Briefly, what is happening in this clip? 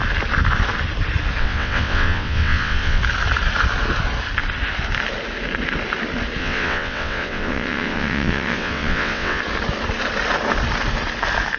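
Wind buffeting the ride camera's microphone over the rumble and rattle of a mountain bike rolling fast down a dirt singletrack, with scattered knocks and clicks as the tyres hit rocks and ruts.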